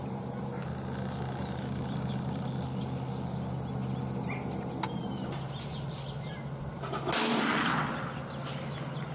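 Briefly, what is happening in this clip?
CZ 455 bolt-action .22LR rifle firing Geco Rifle Match ammunition.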